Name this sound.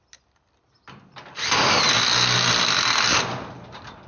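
cordless drill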